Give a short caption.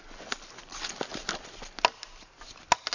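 Gransfors Small Forest Axe chopping into a green ash log.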